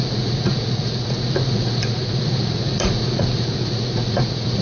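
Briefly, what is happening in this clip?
Scattered small metallic clicks and ticks of a pick working the serrated pins of a Mul-T-Lock Interactive dimple cylinder held under tension in a vise.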